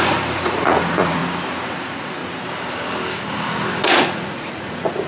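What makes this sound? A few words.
handling noise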